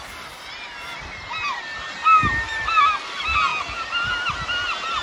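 Seabirds calling at a cliff nesting colony: many short calls that rise and fall, few at first, then a dense overlapping chorus from about a second in. Gusts of wind buffet the microphone.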